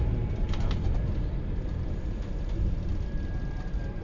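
Cabin noise of a Scania Citywide CNG city bus under way: the steady low rumble of its Scania OC9 gas engine and drivetrain, with a few sharp rattles from the fittings in the first second and a thin whine coming in near the end.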